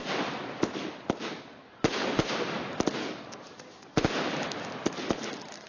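Aerial firework shells bursting overhead: about a dozen sharp bangs at uneven intervals, each trailing off in a fading hiss, with the two loudest about two and four seconds in.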